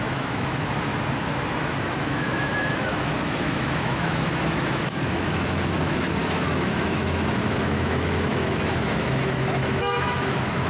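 Steady road traffic noise, with a short vehicle horn toot near the end.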